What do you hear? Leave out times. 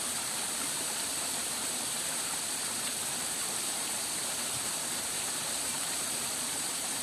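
Small rock cascade waterfall, water splashing steadily down several ledges of stacked stone: an even, unbroken rush.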